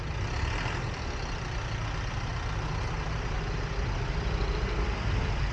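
Yamaha motor scooter riding slowly through dense traffic: its engine and the surrounding minibuses, cars and trucks make a steady, loud mix of engine and road noise, with no single event standing out.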